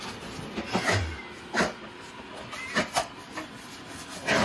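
Irregular sharp knocks and rattles of a wire pet cage as a flying squirrel and a kitten clamber about in it, about six in all, the loudest a little over half a second in and again near the end.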